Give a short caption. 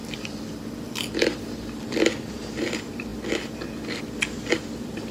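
A person chewing a raw apple slice with mouth closed: a string of crisp, irregular crunches.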